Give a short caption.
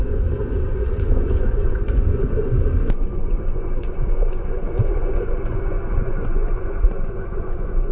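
Water noise around a swimmer's camera in the sea: a steady, muffled low rumble with scattered small clicks.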